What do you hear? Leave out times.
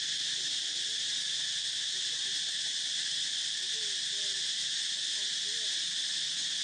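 Insect chorus droning steadily: a high, unbroken buzz with no pauses or changes.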